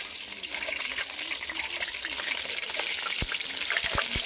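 Boiled eggs sizzling and crackling in hot oil in a nonstick kadai, with a few soft low knocks in the second half.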